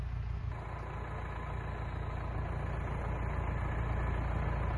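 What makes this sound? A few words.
tractor engine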